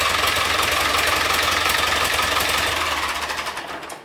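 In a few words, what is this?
tractor engine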